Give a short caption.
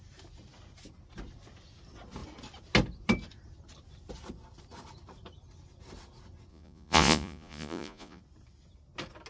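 Chevy Cobalt SS rear quarter plastic trim panel being worked loose by hand: scattered clicks, knocks and rattles of the panel and its clips.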